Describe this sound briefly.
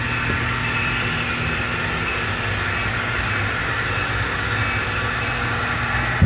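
HO-scale model train running on its layout: a steady whine and rail rumble with a low hum underneath.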